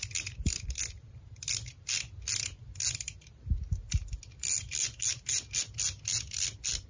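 Pawl of a small 1/4-inch-drive ratchet clicking rapidly as the fitted Nepros 6.35 mm quick spinner is spun by hand, in three runs of clicks with short pauses, the last run about six clicks a second. A few soft knocks of handling fall between the runs.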